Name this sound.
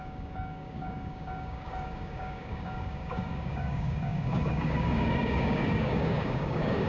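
freight train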